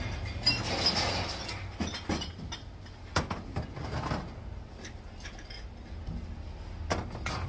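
Empty aluminium drink cans and plastic bottles clinking and clattering at irregular intervals as they are handled and sorted, over a steady low rumble.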